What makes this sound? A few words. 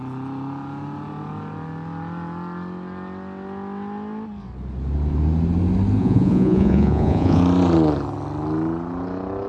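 car engine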